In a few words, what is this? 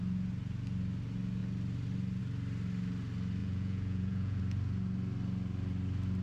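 engine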